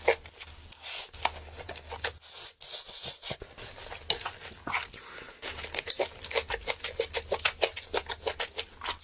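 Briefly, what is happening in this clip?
Close-miked mouth sounds of a person slurping and chewing black bean noodles.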